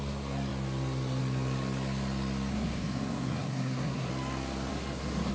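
Diesel engines of two tractors, a Kubota 5501 and a New Holland 3600, running hard together under full load as they pull against each other in a tug-of-war, with black smoke from their exhausts. A steady, heavy drone with slight wavers in pitch.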